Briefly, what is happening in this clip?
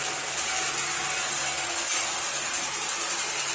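KATO N-scale 381 series model train running along the layout track: a steady whirring of the motor and wheels, peppered with many small clicks.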